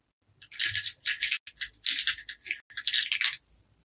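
Small plastic beads clicking and rattling against each other and the plastic compartment box as a finger stirs through them, in three or four quick clattering runs that stop shortly before the end.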